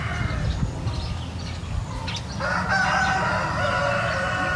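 A rooster crowing: one long, drawn-out call that starts about halfway through, over a low rumble of wind or phone handling.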